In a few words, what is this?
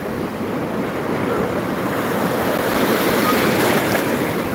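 sea waves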